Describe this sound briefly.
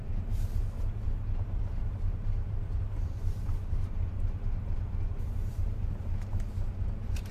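Steady low rumble of a ship's running machinery. A few short paper rustles come as manual pages are handled.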